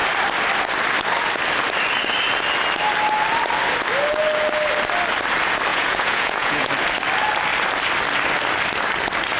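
Large audience applauding steadily, with a few short cheers rising above the clapping.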